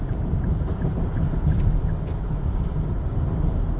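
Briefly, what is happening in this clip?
Steady road noise inside a car's cabin at highway speed: a low rumble of tyres and engine.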